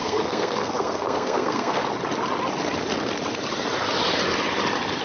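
Wheeled suitcases rolling over a road surface: a steady rough rattling rumble.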